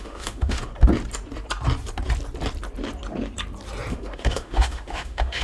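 Close-miked chewing and lip smacking from a mouthful of khichuri and chicken: a fast, irregular run of wet clicks and smacks.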